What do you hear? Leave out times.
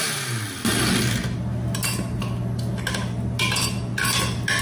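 Blender motor winding down after being switched off.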